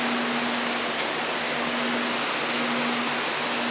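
Steady machine noise: an even hiss with a constant low hum.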